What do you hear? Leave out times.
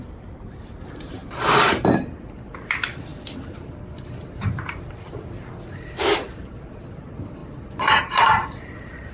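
The handle and weight plates of a Snode AD80 adjustable dumbbell being lifted out of the box and set down: scattered clinks and knocks of metal and hard plastic, a few of them ringing briefly.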